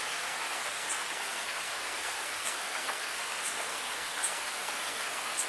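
Steady rain falling, an even hiss with a sharp drop tick about once a second.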